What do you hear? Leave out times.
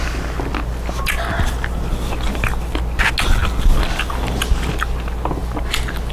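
Close-miked chewing of crisp raw cucumber: wet crunching with irregular sharp crackles and clicks.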